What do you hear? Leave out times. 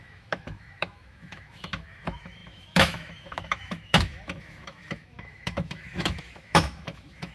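Mahindra Scorpio's plastic door trim panel being worked off its clips by hand: a string of irregular sharp plastic clicks and knocks.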